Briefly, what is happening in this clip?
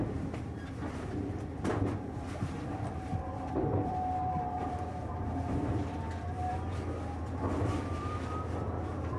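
Meitetsu 1030 series electric train running, heard from inside the front car: a steady rumble of wheels on the rails.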